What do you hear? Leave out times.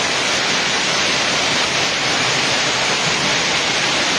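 Hailstorm: hail and rain coming down steadily in a dense, even hiss.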